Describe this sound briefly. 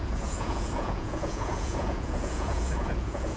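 A long Great Western Railway passenger train passing close by on a sea-wall line, with a steady heavy rumble of carriages and wheels on the rails.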